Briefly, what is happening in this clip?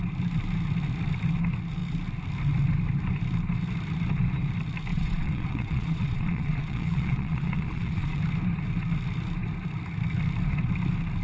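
Motorboat engine running, with water rushing past the hull and wind on the microphone, as the boat eases off from planing speed to a slow cruise.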